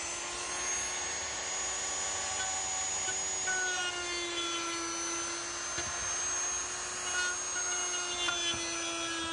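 Dremel Multi rotary tool running at a steady high-speed whine, its small brush bit scrubbing grime off the brass boiler and copper steam pipe of a Mamod model steam engine.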